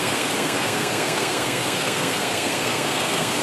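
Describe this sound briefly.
Heavy rain falling steadily: an even hiss with no thunder.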